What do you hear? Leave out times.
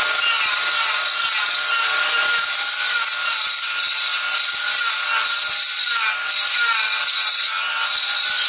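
Turning tool cutting the face of a bamboo piece spinning on a lathe: a steady scraping hiss over a faint steady whine, with a few brief breaks in the cut.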